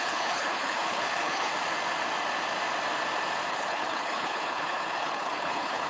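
Steady noise of distant vehicle engines idling, even and unbroken, with a faint high whine running through it.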